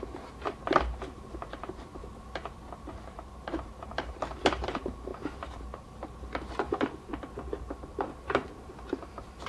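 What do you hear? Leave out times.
Irregular small clicks, taps and rattles of hard plastic and wiring being handled as a drip coffee maker's plastic housing is worked apart by hand.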